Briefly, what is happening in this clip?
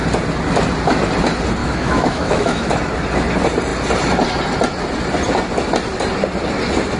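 Diesel locomotive passing close by.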